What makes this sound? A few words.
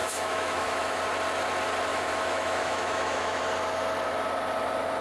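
train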